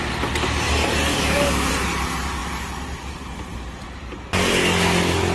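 Roadside motor-vehicle engine and traffic noise, a steady low rumble. About four and a half seconds in it jumps suddenly louder, with a steady low engine hum.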